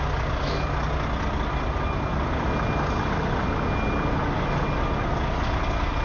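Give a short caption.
Diesel truck engine idling steadily close by, a continuous low drone.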